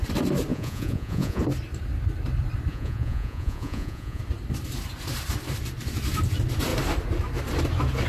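Scattered clicks and knocks of hand work on a washing machine's wiring, with two sharper knocks about a half and one and a half seconds in, over a steady low hum.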